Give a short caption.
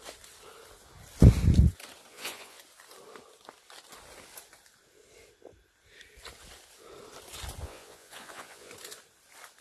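Footsteps crunching on dry leaf litter and brushing through forest undergrowth: scattered crackles and rustles.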